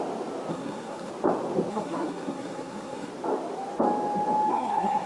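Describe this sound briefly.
Distant fireworks salute.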